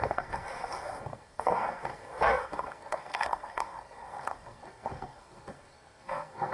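Cardboard box and cardboard packing being handled: irregular rustling and scraping, with one sharp knock about two seconds in.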